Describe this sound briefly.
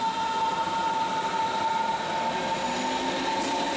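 Berlin S-Bahn electric train pulling away.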